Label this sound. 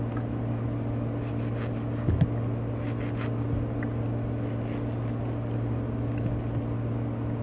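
machine hum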